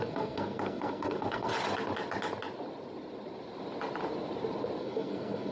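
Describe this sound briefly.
Plastic Fevicol glue bottle shaken and squeezed upside down over a bowl to get the glue out.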